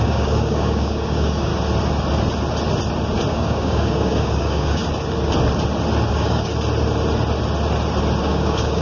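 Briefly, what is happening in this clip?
City bus driving in traffic, heard from the driver's cab: a steady low engine drone with road noise.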